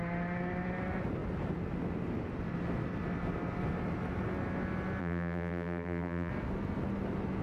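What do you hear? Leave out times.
Motorcycle engine running at highway speed under a heavy rush of wind. Its note sags slowly.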